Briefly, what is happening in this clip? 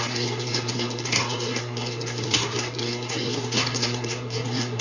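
Strowger Carlson X-Y telephone switch equipment with its interrupter running.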